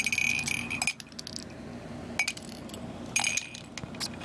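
Small hard plastic Gogo's Crazy Bones figures clicking and clinking against a ceramic mug and a hard floor: scattered sharp clinks, a cluster in the first second and a few more later, some with a brief ring.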